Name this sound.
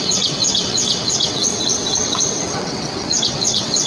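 bird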